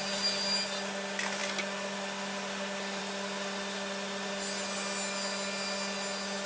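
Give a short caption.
Woodshop power saws.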